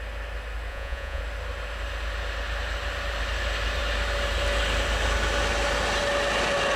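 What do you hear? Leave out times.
Trains passing close by on a main line, in three cuts. First an IC3 diesel multiple unit goes by.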